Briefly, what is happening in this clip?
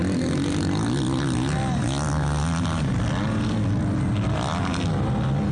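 Motocross bike engines revving on the track, their pitch rising and falling as the riders open and close the throttle over the jumps and corners.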